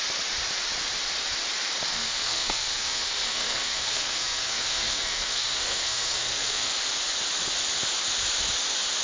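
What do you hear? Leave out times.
Waterfall's steady rush of falling water, an even hiss.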